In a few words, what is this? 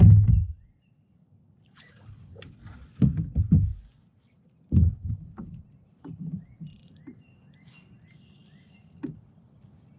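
fish splashing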